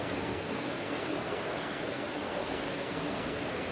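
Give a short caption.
Ornamental pool fountain jets spraying, a steady rush of water splashing back onto the pool's surface.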